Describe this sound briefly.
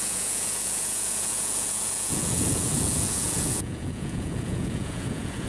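A tractor engine runs under a strong steady hiss.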